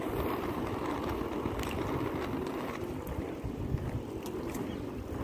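Wheels of Oxelo MF500 inline skates rolling steadily on asphalt, a continuous rolling roar, with wind buffeting the microphone in gusts. A few light clicks come in about one and a half and four and a half seconds in.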